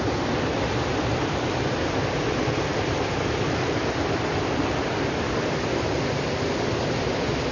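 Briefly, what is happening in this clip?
Mountain stream running over boulders in a small cascade: a steady rush of water.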